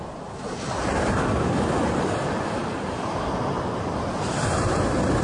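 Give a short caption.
Small sea waves breaking and washing up a pebble beach.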